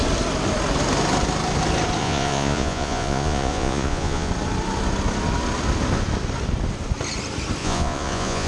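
Go-kart engine running at speed, heard from onboard with rushing noise; its pitch climbs slowly for several seconds, drops and breaks up about six and a half seconds in, then picks up again.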